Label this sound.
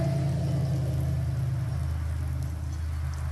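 rumble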